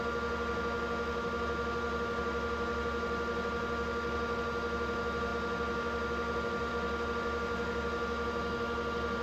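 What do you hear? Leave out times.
Wood lathe running at a steady speed, spinning a felt buffing wheel in its chuck while a resin piece is polished against it: an even hum with a few fixed whining tones and a soft hiss, unchanging throughout.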